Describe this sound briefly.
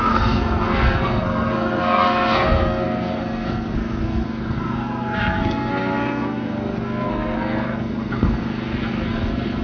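Desert Aircraft DA170 170 cc twin-cylinder two-stroke petrol engine and propeller of a 40% scale Yak 55 model aerobatic plane in flight.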